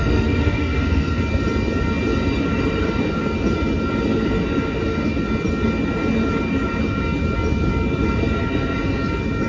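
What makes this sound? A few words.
train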